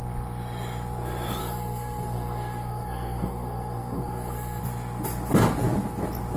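A single sharp knock about five and a half seconds in, as a ceramic bowl strikes the table, over a steady low electrical hum.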